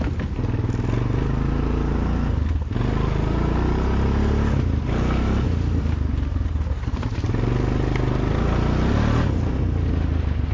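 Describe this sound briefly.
ATV engine running steadily while the machine is ridden along a trail, its note dipping briefly now and then.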